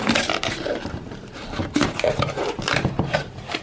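Foil seal being peeled off the rim of a plastic shake-powder tub: an irregular run of crinkling, tearing crackles.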